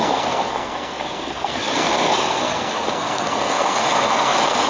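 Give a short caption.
Small sea waves breaking on a pebble beach, the foam washing over the stones and drawing back.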